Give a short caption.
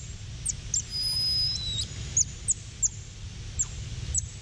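Golden lion tamarins giving many short, sharp high-pitched chirps and a few falling whistles, over a steady low hum.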